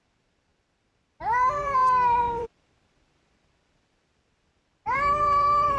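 Cat yowling in an aggressive standoff with another cat: two long drawn-out yowls. The first rises and then slides down in pitch; the second is held fairly level.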